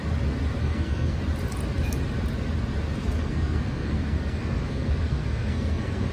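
Steady low rumbling background noise, with a few faint light ticks about one and a half to two and a half seconds in.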